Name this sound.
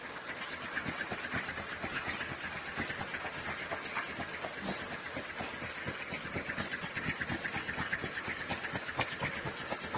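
tissue machine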